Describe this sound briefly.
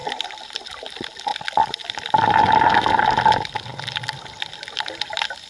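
Underwater water noise picked up by a camera housing just below the surface.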